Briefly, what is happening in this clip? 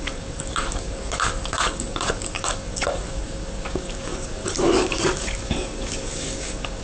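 Close-miked eating of yogurt from a spoon: a run of wet mouth clicks and lip smacks, with the metal spoon scraping and tapping in a plastic yogurt tub.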